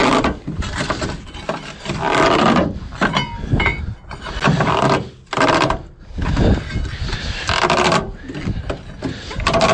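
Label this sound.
strap winch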